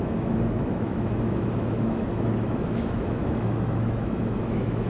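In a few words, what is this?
subway train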